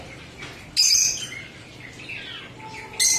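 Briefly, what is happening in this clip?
Caged budgerigars and rosy-faced lovebirds calling.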